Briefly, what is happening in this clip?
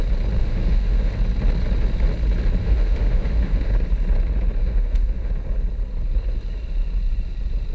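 Wind rumbling on the microphone of a motorcycle-mounted camera while riding, with a Honda NC-series parallel-twin engine running steadily underneath.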